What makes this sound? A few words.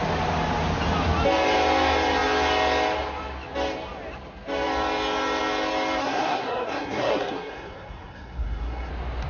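train horn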